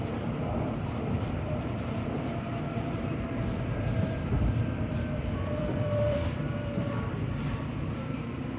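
Siemens SD160 light rail car running on the track, a steady rumble of wheels on rails heard from the cab. Over it, a faint whine slowly falls in pitch as the train draws up to a station platform.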